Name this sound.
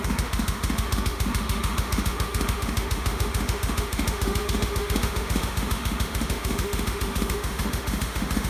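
motorcycle engine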